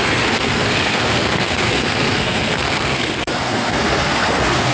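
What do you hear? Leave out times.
Steady rain falling on a tent's fly, heard from inside the tent as an even hiss.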